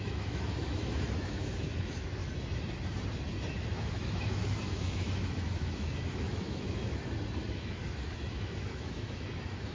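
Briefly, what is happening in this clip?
Freight cars of a loaded mixed freight train rolling past close by: the steel wheels run loud and steady on the rails, with a few clicks over the rail joints.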